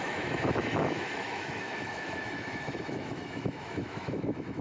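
Passing express train's rolling rumble as its rear power car goes by, with a few louder wheel knocks about a second in, then the noise fading as the train draws away.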